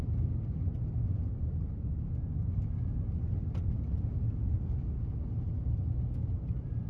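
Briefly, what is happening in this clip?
Steady low rumble of a vehicle driving on a gravel road, heard from inside the cab, with a few faint ticks now and then.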